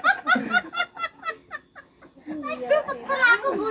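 Hearty laughter: a quick run of short 'ha' bursts, about five a second, that fades out within the first two seconds. After a short pause a voice comes in again, rising and falling.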